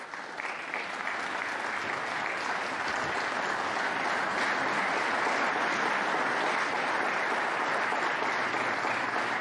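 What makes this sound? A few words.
applause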